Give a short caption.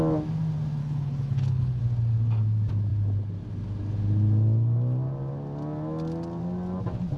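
Car engine heard from inside the cabin, its pitch climbing and falling over and over as the car accelerates and eases off, with a few quick drops in pitch as gears change.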